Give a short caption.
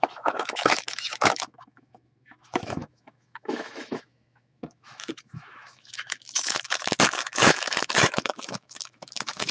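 Sealed hobby box of hockey cards being torn open: plastic wrap and foil card packs ripping and crinkling, in irregular bursts of rustling with clicks and scrapes of cardboard and cards being handled.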